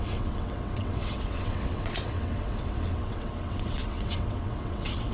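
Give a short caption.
Magic: The Gathering cards being flipped through by hand, each card slid off the pile onto the next.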